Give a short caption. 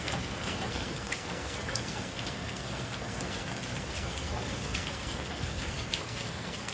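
Steady heavy rain: an even hiss full of small drop ticks, with a low rumble underneath.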